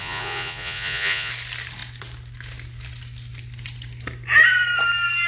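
Crinkling and rustling of the plastic and paper wrapping of a toy mystery egg being handled and torn, with a few sharp clicks of the plastic pieces. Near the end a loud, high-pitched held call starts and stays on one steady pitch.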